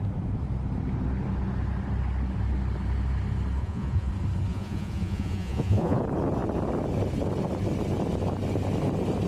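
The 8.3-litre V10 of a 2005 Dodge Ram SRT-10 running with a steady low drone as the truck drives. About five and a half seconds in, the sound becomes closer and noisier.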